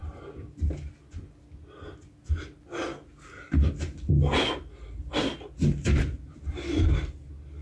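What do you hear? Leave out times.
A man breathing hard through a burpee, with sharp exhaled puffs, and thuds of hands and feet landing on a rubber floor mat.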